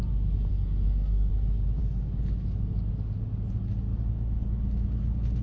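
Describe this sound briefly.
Steady low rumble of a bus's engine and tyres heard from inside the passenger cabin while it drives along.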